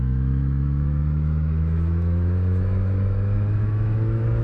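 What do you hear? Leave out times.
2019 Suzuki Katana 1000's inline-four engine pulling the bike out of a roundabout, its revs rising in one long steady climb under acceleration.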